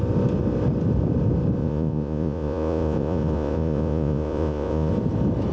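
Open-top double-deck electric tram running slowly toward the listener: a steady low rumble from its wheels on the rails, with the hum of its motors.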